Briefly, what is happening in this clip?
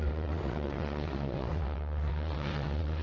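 Four Allison T56 turboprop engines of a C-130 Hercules running loud and steady at high power, propellers in reverse pitch for the reverse taxi on the runway: a deep, even drone under a broad rushing roar of air.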